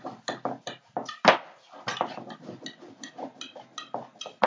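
Rolling pin knocking and rolling on a wooden pastry board as piadina dough is rolled out thin: a quick, irregular series of knocks, several a second.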